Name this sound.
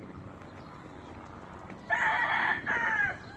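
rooster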